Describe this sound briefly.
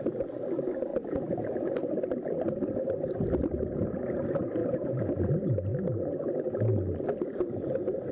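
Underwater sound picked up by a camera submerged beside a scuba diver: a steady droning hiss, with several low gurgling surges of bubbles.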